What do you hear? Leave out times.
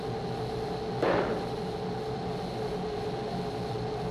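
Steady cockpit drone inside SpaceShipOne as it glides in unpowered with its gear down, carrying a constant hum-like tone.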